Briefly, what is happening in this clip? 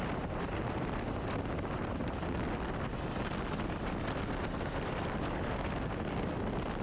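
Steady wind rushing over the microphone of a moving Honda CB500X motorcycle, with its parallel-twin engine running underneath at an even pace.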